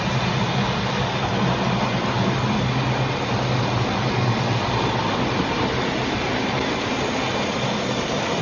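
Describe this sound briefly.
Lima OO gauge model Crab 2-6-0 locomotive running on track, a steady hum from its freshly serviced tender-drive motor with the rumble of wheels on the rails.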